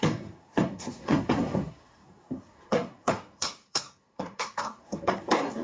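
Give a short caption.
Hammer knocks and the clatter of small metal engine parts being handled on a workbench, against a cast engine base on wooden blocks.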